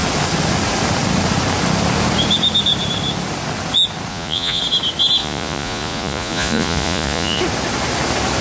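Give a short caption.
Muddy floodwater rushing across a road, a loud, steady rush of water.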